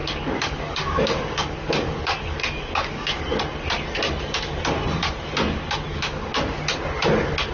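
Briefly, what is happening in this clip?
A table tennis ball bouncing over and over on a computer keyboard used as a paddle.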